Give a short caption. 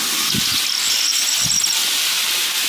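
Cattle mooing.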